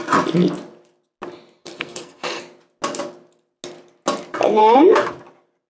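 Plastic joints and parts of a Transformers Optimus Prime action figure clicking and creaking in several short bursts as it is twisted and folded by hand. The joints are a touch stiff. A child's voice mumbles at the start and again near the end.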